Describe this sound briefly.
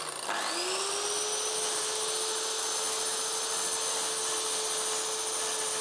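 Redstone plunge-cut circular saw on its guide rail starting up with a rising whine and running steadily as it makes a shallow 4 mm scoring cut through the melamine face of a board, the pre-cut that keeps the surface from chipping.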